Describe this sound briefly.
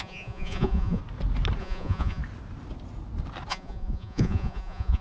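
Wind rumbling on the microphone, with scattered clicks, knocks and light metallic rattles as bicycles are handled.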